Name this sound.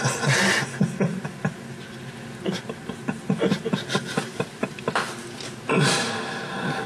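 laughter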